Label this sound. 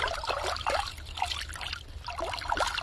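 fish splashing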